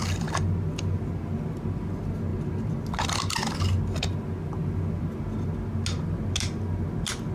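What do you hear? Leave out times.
3D-printed PLA ratchet wrench being worked back and forth on a metal socket: scattered sharp plastic clicks, and four short bursts of rapid ratchet clicking. The ratcheting is imperfect, which the maker puts down to a captive pawl that may have cracked.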